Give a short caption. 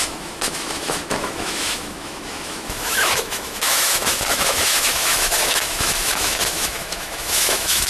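Repeated short, scratchy rasps and rustles of something being handled.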